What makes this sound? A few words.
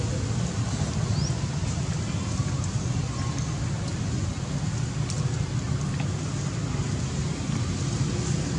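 ambient noise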